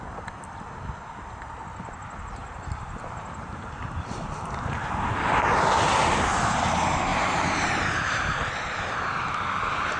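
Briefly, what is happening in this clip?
Two vehicles passing on the road, each a swell of tyre and engine noise that rises and fades.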